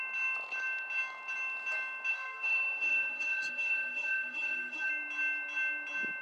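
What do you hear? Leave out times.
Railroad crossing warning bell ringing in quick, even strokes. It starts suddenly as the crossing signals activate for an approaching train.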